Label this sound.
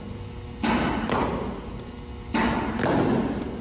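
pitching machine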